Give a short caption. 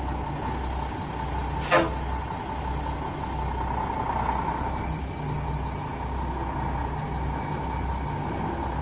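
1994 Mack CH613 semi truck's diesel engine idling steadily.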